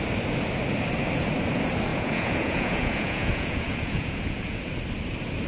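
Atlantic surf breaking along the shore and washing up over the sand, a steady rushing noise with a deep rumble.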